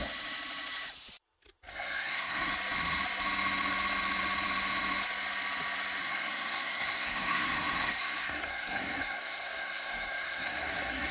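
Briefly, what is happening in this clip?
Milling machine running, an end mill cutting a metal block under coolant, with a loud steady low hum.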